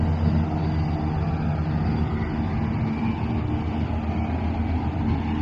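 John Deere tractor engine running steadily under load as it pulls a Gehl pull-type hay mower through the field, with the mower's drive running behind it.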